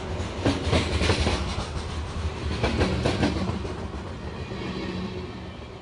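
Freight train's covered hopper cars rolling past close by, steel wheels clicking and clunking over the rail joints, with a steady low hum underneath. The sound fades steadily as the end of the train goes by.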